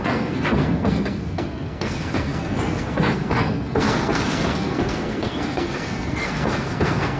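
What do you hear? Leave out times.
Freight cars of a mixed freight train rolling past at close range: a steady rumble of steel wheels on rail, with continual clickety-clack as the wheels cross rail joints.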